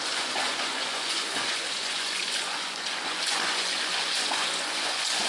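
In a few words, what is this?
swimmer splashing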